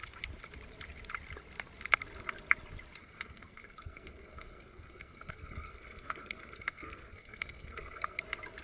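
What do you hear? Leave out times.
Water sound heard underwater: a muffled, steady low rumble of moving water with scattered sharp clicks and crackles throughout.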